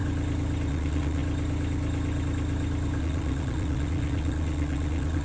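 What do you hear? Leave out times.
Kubota LX2610 compact tractor's three-cylinder diesel engine idling steadily.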